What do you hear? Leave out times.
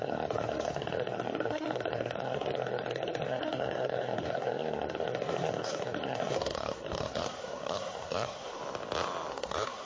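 Homelite two-stroke chainsaw running.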